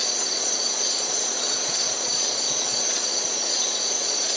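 Steady, high-pitched chorus of night insects, an unbroken shrill buzz.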